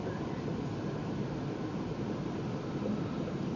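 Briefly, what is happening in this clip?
Shinkansen train running along the line, heard inside the passenger cabin: a steady low rumble of the wheels on the rails and running gear, unbroken throughout.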